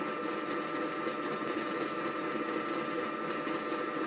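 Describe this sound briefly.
Time-lapse sound of an engine block being scrubbed clean, played back fast: a dense, even chatter of rapid scrubbing and small clicks over a steady hum.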